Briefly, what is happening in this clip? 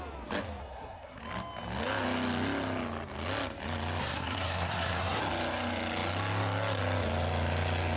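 Monster truck engine revving hard over and over, its pitch climbing and falling.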